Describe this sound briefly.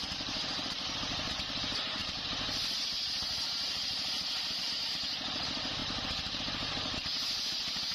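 Belt-driven circular saw blade ripping timber lengthwise, with the stationary engine that drives it running steadily underneath. The blade's high cutting whine comes and goes as the plank is pushed through.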